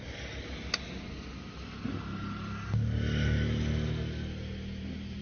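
A motor vehicle's engine running, a low steady drone that grows louder about three seconds in and cuts off near the end. A single metal clink about a second in, as the serving spoon strikes the steel curry pot.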